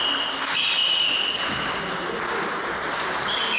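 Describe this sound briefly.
Table tennis rally: the celluloid ball clicking off bats and the table, with several short high squeaks scattered through it, over the steady noise of a busy hall with voices.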